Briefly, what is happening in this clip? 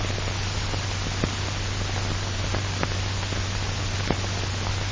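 Steady hiss and low hum of an old film soundtrack, with a few faint, scattered clicks.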